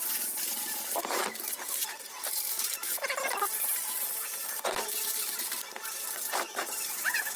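Machined aluminum pieces being handled and set down on a workbench: scattered scrapes and clinks, with one loud knock about four and a half seconds in.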